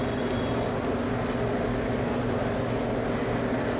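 A steady, unchanging mechanical hum, like a motor or blower running.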